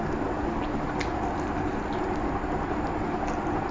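Someone eating rice and egg by hand: fingers mashing and mixing the rice on a plate, and chewing, with a few short sharp clicks over a steady background noise.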